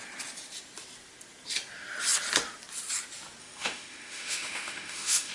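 Sticker sheets and paper being handled: soft rustling and sliding, with a few light, sharp taps scattered through.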